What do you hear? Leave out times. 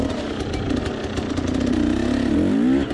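Dirt bike engine revving up and down under load, its pitch rising and falling again and again as the throttle is worked.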